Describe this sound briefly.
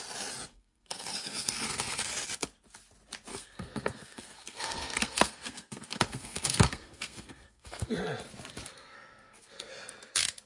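Packaging torn open by hand: packing tape, a plastic bag and cardboard ripped and crinkled in short, irregular bursts with brief pauses between.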